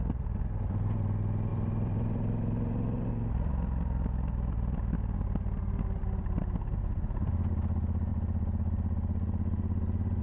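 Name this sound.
motorcycle engine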